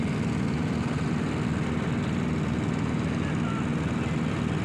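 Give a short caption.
Petrol walk-behind lawn mower engines running steadily and loudly, with no change in speed.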